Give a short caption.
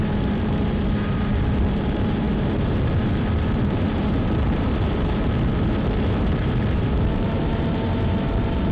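RC plane's motor and propeller running in flight, heard from a camera mounted on the plane: a steady whine over loud rushing air noise.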